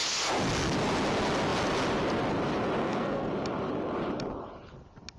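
High-power rocket's solid motor firing at liftoff: a loud rushing noise that starts suddenly just after the start, holds for about five seconds, then fades away as the rocket climbs.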